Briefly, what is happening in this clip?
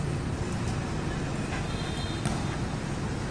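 Steady low outdoor background rumble over a football pitch.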